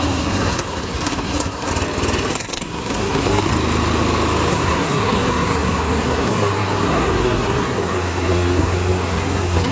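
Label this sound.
tractor engine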